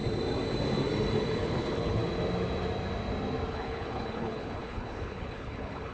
Zugeinfahrt des Zuges nach Laufen Delémont